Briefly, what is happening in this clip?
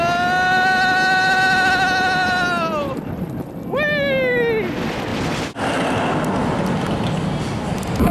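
Roller-coaster riders whooping and screaming over the rushing noise of the ride: a "woo!".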